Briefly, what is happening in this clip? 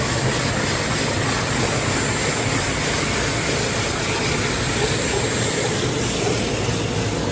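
HTC concrete floor grinder and Ermator industrial dust extractor running together: a steady, loud machine drone with a low hum underneath.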